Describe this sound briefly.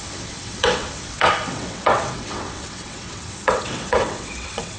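Wooden spatula knocking and scraping against a ridged nonstick grill plate as shrimp and mussels are stirred and turned.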